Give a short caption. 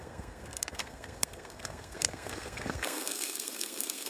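Riding a bicycle.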